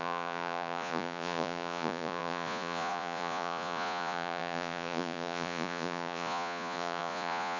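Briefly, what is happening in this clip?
Crowd in a hockey arena: a dense, steady murmur of many voices talking at once, with occasional sharp knocks and clinks cutting through.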